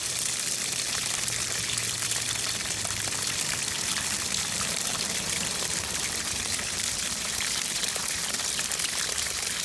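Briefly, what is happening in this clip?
Steady stream of water from an outdoor spigot pouring and splashing onto a box turtle's shell and the wet ground around it.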